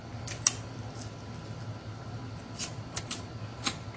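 Scattered small clicks and crackles of crab shells being picked apart by hand, about seven sharp ticks over a low steady hum.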